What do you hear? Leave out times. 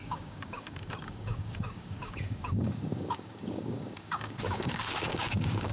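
Watercock calls.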